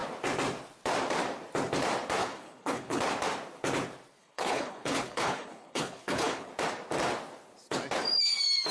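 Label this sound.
firework cake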